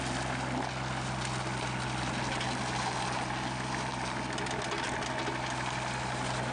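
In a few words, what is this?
excavator engine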